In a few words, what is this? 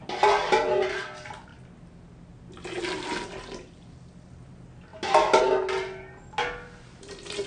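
water pouring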